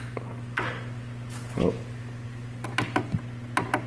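Several sharp clicks of the front-panel push-buttons on a Supersonic SC805 boombox being pressed, irregularly spaced, with a few in quick succession near the end, over a steady low hum.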